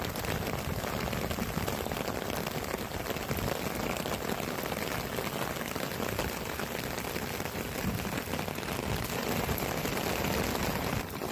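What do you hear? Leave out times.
Steady rain falling on the ground and on a wet wooden boardwalk deck.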